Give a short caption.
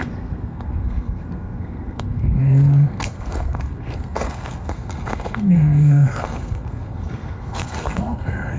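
Footsteps on wood-chip mulch and garden soil, with scattered light knocks and a low rumble from the handheld camera moving.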